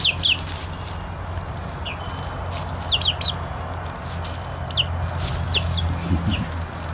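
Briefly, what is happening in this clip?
Brown hens chirping and peeping in short high calls, often two or three in quick succession, over a low steady hum.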